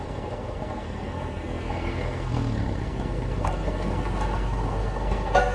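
Diesel engine of a small Cat tandem-drum road roller running steadily as it drives closer, growing louder. A motorcycle passes about two seconds in, and there is a short, louder sound near the end.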